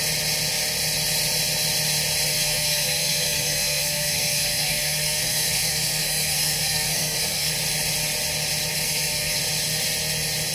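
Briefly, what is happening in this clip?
Steady diesel engine drone from an excavator-based piling rig running, with a held whine that wavers slightly in pitch.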